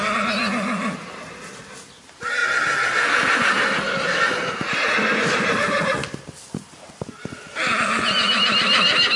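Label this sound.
horse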